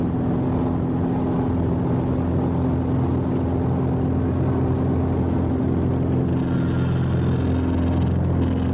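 Cessna 180's Continental O-470 flat-six engine and propeller at full take-off power, heard from inside the cockpit during the take-off roll, steady in pitch. A high buzzing tone joins about two-thirds through and breaks up near the end.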